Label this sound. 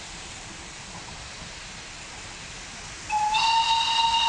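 steam locomotive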